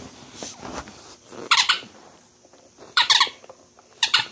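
Squeaky toy ball squeaked as a small dog bites down on it: four short, high squeaks or clusters of squeaks, about a second apart.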